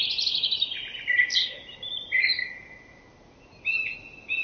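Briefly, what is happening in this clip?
Songbirds singing.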